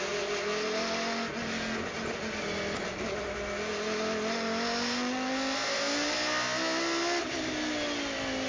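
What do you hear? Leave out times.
A 1996 Volvo 850 BTCC race car's naturally aspirated 2-litre five-cylinder engine under racing load.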